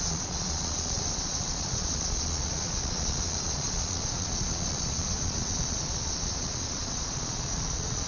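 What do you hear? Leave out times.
Steady, high-pitched chorus of insects such as crickets, holding unbroken, with a faint low rumble underneath.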